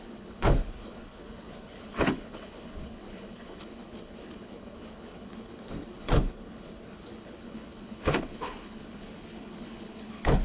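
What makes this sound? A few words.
car body panel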